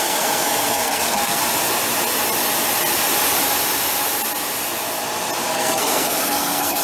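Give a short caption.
Homemade propane micro jet burner running steadily, a high-velocity air jet swirling air and propane through its small red-hot chamber: a loud, even rushing hiss with a steady hum of several tones underneath.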